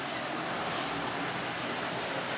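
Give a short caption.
Weima Spider 1000 shredder running and grinding up bathtubs: a steady, dense grinding noise.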